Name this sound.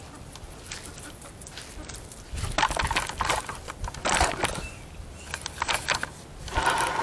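chicken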